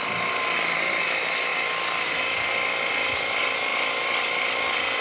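Fixnow 500E 24-volt cordless pressure washer running steadily, its pump motor whining evenly as the water jet sprays onto stone paving slabs to rinse off dirt.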